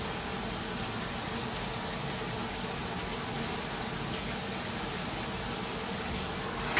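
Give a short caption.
Shower head spraying steadily onto a person's head and body and splashing in a tiled shower.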